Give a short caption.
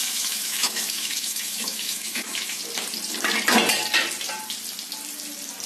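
Whole quail deep-frying in hot oil in a wok: steady sizzling and crackling.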